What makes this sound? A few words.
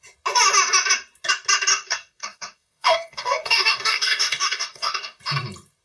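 baby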